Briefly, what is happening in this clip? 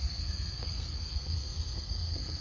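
Insects droning steadily at one high pitch, with a low rumble underneath and a few short clicks and rustles.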